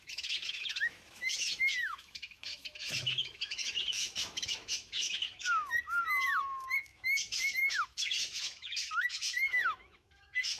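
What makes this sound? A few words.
cockatiel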